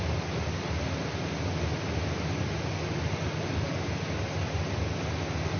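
Heavy rain falling steadily, a constant even hiss with no distinct drops or breaks.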